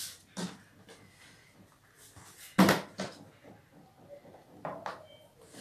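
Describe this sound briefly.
Handling noises of fabric and a cardboard box being worked by hand.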